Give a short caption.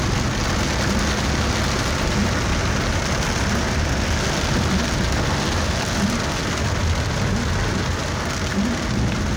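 Heavy rain drumming steadily on a car's roof and windshield, heard from inside the cabin, over the low hum of the car's running engine.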